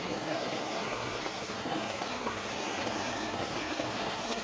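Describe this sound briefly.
Swimmers splashing in an indoor pool, a steady, echoing wash of churning water.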